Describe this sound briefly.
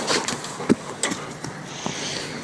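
German shepherd at a fence with a ball.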